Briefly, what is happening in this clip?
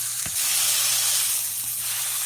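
Breaded pork schnitzel sizzling in hot oil in a nonstick skillet just after being flipped.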